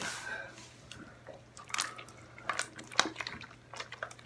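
Slime being pressed and worked by hand against a tile floor: irregular wet squishes with small sticky pops and crackles as it is pulled off the surface.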